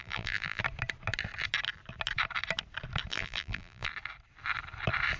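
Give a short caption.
Skis running and turning through deep powder snow, with a scraping hiss and many sharp clicks and knocks throughout.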